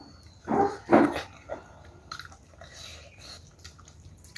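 Close-up chewing and lip-smacking of a mouthful of chicken and rice eaten by hand, with two louder mouth sounds about a second in, then a run of small wet clicks.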